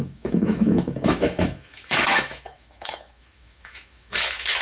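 Plastic rustling and crinkling as a plastic piping bag and a plastic tub are handled, with a louder, sharper crackle about two seconds in.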